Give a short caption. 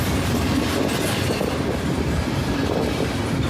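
Double-stack intermodal container cars rolling past steadily, with occasional clacks of the wheels over the rail joints.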